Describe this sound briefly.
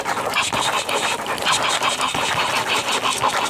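A pen scribbling fast and hard on paper.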